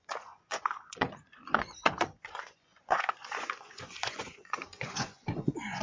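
An Alfa Romeo 156's driver's door being opened and someone climbing into the seat: an irregular string of knocks, clicks and rustling, with a longer rustle around the middle.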